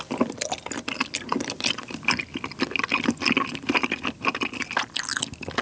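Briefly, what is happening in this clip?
Close-miked wet slurping and chewing of thick, chewy bunmoja glass noodles coated in spicy tteokbokki sauce, with many small irregular sticky mouth clicks and smacks.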